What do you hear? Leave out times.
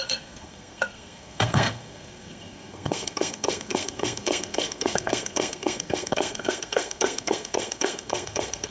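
Small clay granules spooned into a glass jar, clicking and clinking against the glass a few times, with one louder knock.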